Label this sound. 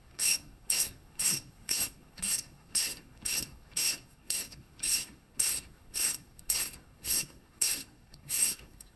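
ratchet wrench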